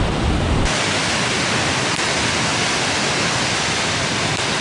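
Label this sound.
hiss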